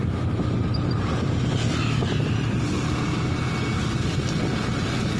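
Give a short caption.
Motor scooter's engine running steadily while riding along, with a constant low rumble of engine and road noise and a thin steady whine over it.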